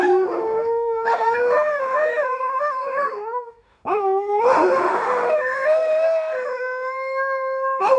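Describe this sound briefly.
Two Alaskan malamutes howling together in long, wavering howls, their voices often overlapping.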